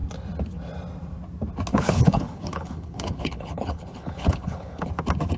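Scattered light clicks, taps and rustles of a hand working at a plastic Whale caravan water inlet socket, reaching in to undo the lock nut on its pressure-switch screw. The busiest clicking comes about one and a half seconds in, with more from the middle on.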